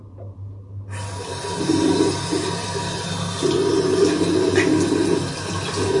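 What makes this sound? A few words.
water tap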